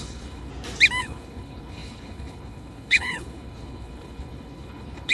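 A dog whimpering: three short, high whines about two seconds apart, each a quick rise and fall in pitch.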